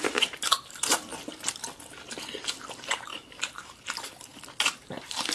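Close-miked eating sounds: irregular crunchy bites and chewing of corn on the cob and seafood boil, heard as a scatter of short clicks and crunches.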